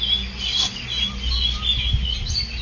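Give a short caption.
Small birds chirping outdoors.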